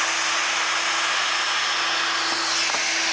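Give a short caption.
Small clicks and taps of a router being fitted and screwed onto a board-mill carriage.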